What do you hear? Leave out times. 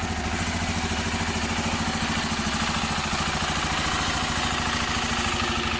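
Benelli Imperiale 400's single-cylinder engine idling steadily.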